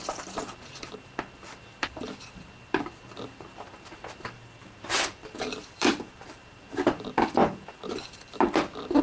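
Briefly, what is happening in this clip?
Plywood boards handled and set down on a wooden workbench: scattered light knocks and taps, with soft rubbing in between.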